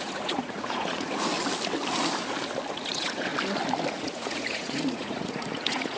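Double-bladed kayak paddles dipping and splashing in calm river water beside inflatable kayaks, in uneven strokes.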